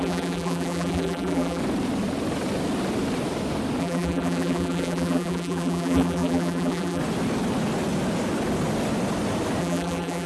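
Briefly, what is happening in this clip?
CH-53E Super Stallion heavy-lift helicopter's rotors and three turboshaft engines running steadily as it hovers and flies off with a cargo load slung beneath it.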